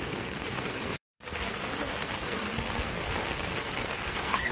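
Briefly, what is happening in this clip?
Heavy rain falling steadily, broken by three brief silent gaps where separate recordings are cut together.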